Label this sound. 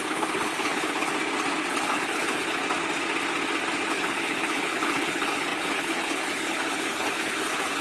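tractor engine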